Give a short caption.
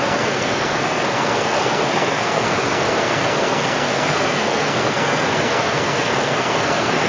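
Whitewater rapids rushing below a small river falls: a loud, steady hiss of churning water with no break.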